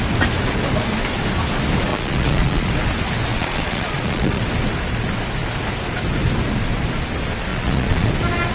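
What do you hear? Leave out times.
Steady rain, an even rushing hiss with a low rumble underneath, running without a break.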